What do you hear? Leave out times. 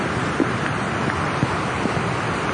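Fast floodwater rushing through a city street, a steady noisy wash of water.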